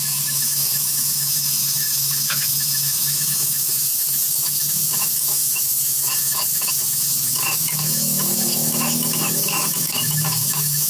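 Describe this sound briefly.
Chopped tomatoes and fried onions sizzling in hot oil in an aluminium pressure cooker pot, with a metal spatula scraping and clicking against the pot as they are stirred.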